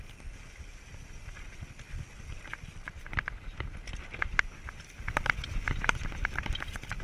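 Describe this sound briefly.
Scott mountain bike descending rocky, loose singletrack: tyres crunching and skittering over stones and the bike rattling over the bumps in uneven louder stretches, with wind rumbling on the microphone.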